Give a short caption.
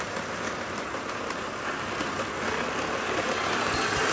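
N-gauge model train, a C11 steam locomotive with passenger coaches, running on its track.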